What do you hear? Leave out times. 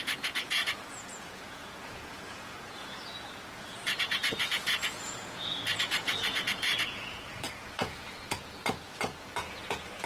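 Hatchet chopping a wooden bowl blank on a chopping block.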